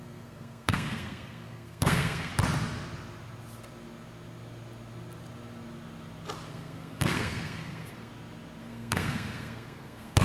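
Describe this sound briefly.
Basketball bouncing on a hardwood gym floor: about eight separate loud thuds, each trailing a long echo through the large empty gymnasium.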